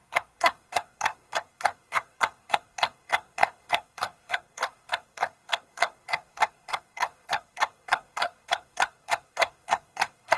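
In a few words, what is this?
clock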